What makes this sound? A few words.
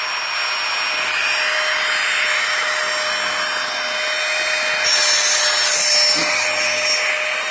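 air pump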